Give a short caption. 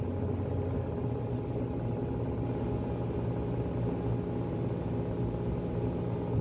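Steady mechanical hum of a running machine or engine, even in pitch throughout.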